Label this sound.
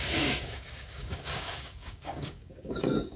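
cloth rubbing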